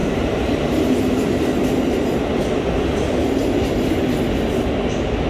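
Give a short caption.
Passenger coaches of a PKP Intercity train rolling out of an underground station platform and picking up speed: a steady rumble of wheels on rail that grows a little louder.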